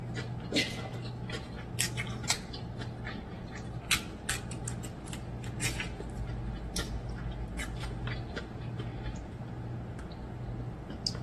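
Snow crab shell being cracked and picked apart by hand: scattered sharp clicks and snaps at irregular intervals, with faint chewing, over a steady low hum.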